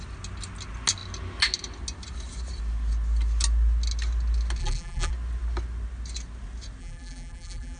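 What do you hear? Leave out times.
Light clicks, knocks and rattles as a twin squirrel-cage blower fan motor is handled and seated against an evaporator coil.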